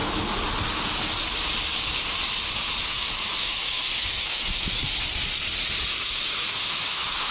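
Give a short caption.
A huge flock of birds calling all at once, a dense, steady chattering that blurs into a hiss.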